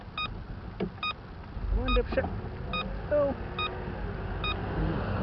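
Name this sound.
motorcycle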